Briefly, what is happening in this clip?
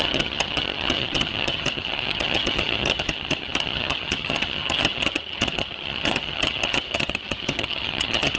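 Fireworks display.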